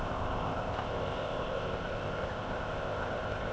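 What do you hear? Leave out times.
VW 1.8T turbocharged four-cylinder engine idling steadily, with a faint steady whine over the hum.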